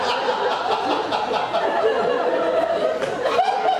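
Theatre audience laughing.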